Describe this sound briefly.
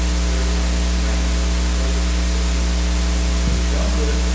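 Steady electrical mains hum with a low hiss from the recording and sound system.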